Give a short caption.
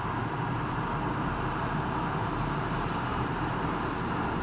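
Steady road traffic noise from cars, vans and buses moving through a large city intersection, an even rumble with no single vehicle standing out.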